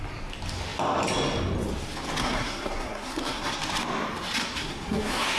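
Lighting gear being handled in a padded carry case while a reflector is lifted out: irregular knocks, clatter and rustling.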